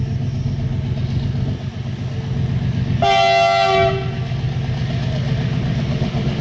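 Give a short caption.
WDG-6G diesel locomotive under full throttle, its engine growing louder as it approaches and passes.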